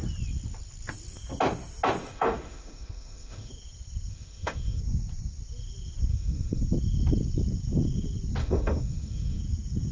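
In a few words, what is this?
hammer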